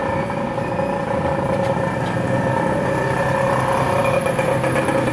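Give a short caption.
Steady street noise of running engines.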